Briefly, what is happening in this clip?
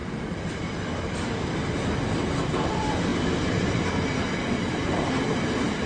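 Intermodal freight train's container flat wagons rolling past at close range, a steady heavy rumble of wheels on rail with scattered sharp clicks as the wheelsets cross the rail joints.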